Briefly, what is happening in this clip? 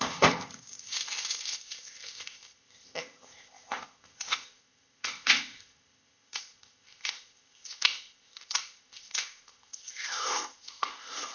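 Hands squeezing, folding and pulling bead-filled slime: crackly squishes and crunches that come in irregular clusters.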